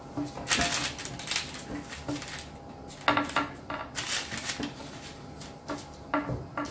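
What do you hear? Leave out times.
Soft rustling of baking parchment and light taps as dough strands are lifted and laid over one another on a baking tray, in several short spells.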